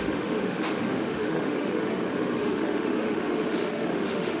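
Steady low rumble of running background machinery, with a few light clicks and knocks.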